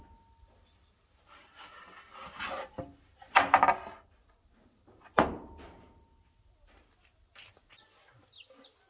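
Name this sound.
workshop handling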